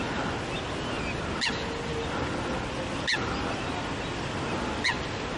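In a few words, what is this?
bird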